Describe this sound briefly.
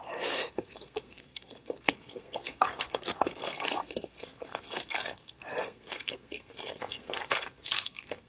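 Close-miked chewing of a mouthful of saucy instant noodles: irregular wet smacks and clicks of the mouth.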